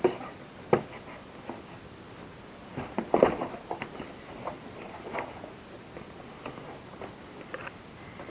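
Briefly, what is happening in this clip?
Scattered light clicks and rustles of hands handling an RCA video cable and plugging it into the projector's input panel.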